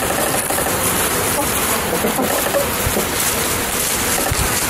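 Domestic chickens clucking faintly in short runs of quick pulses, once at the start and again about two and a half seconds in.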